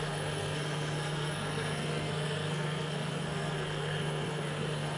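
A barge's engine running steadily at one constant, unchanging pitch.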